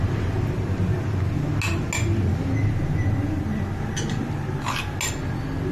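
A metal spoon clinking lightly against the dishes while sauce is spooned from a glass bowl onto the plate: two clinks about one and a half seconds in, the first the loudest, and three more near the end, over a low room hum.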